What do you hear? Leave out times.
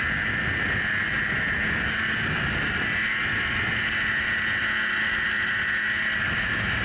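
Snowmobile running steadily under way, heard on board, with engine and track noise and a constant high whine.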